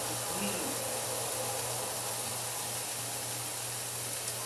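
Steady hiss of food frying in a frying pan on the stove, over a low steady hum.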